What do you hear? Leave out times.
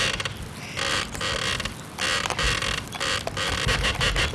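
Wood being cut through from inside a wooden slatted soffit.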